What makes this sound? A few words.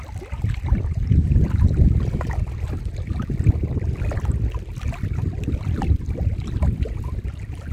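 lake waves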